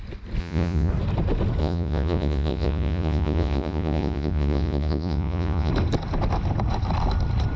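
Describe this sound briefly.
Wind blasting the microphone of a board-mounted action camera as a kiteboard planes over choppy water, with a steady rush of water and frequent knocks as the board slaps the chop.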